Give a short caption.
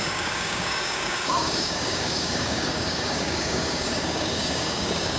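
Aircraft engines running on a carrier flight deck: a steady hiss with a thin high whine.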